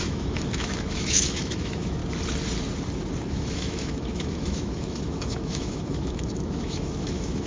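Pepper plant leaves and stems rustling and crackling as a hand handles them close to the microphone, over a steady low rumble.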